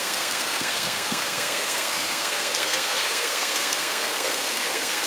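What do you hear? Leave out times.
Heavy rain falling steadily in a thunderstorm.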